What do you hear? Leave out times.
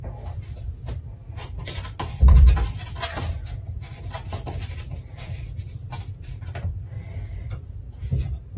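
A metal fork scraping and pressing on empanada dough against a paper plate as the edges are crimped shut, in scratchy spells, with a few dull knocks and sharper clicks as the plate and pan are handled.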